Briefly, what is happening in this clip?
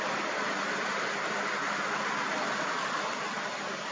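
Heavy diesel trucks running under load up a winding grade.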